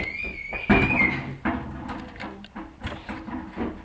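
A baby kitten mewing: one long, high, thin call that wavers slightly and lasts about a second and a half. A brief burst of handling or rustling noise, the loudest sound, comes about a second in, followed by faint scattered clicks.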